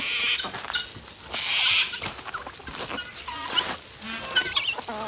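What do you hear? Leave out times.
A mixed poultry flock of guinea fowl, turkeys, ducks and chickens, clucking and calling as it feeds on gravel.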